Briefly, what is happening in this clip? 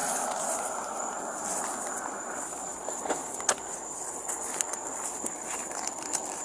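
Outdoor background picked up by a police body camera's microphone.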